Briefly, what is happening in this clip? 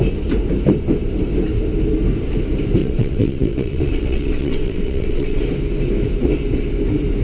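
Lint 41 diesel railcar running, heard from inside the driver's cab: a steady low rumble with a fixed hum, and irregular clicks and knocks as the wheels run over rail joints and switches.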